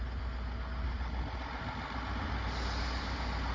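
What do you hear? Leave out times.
Budd RDC self-propelled diesel railcar running steadily at low speed as it rolls past.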